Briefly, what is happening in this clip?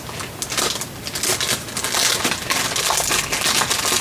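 Clear plastic packaging crinkling and crackling as it is handled and opened.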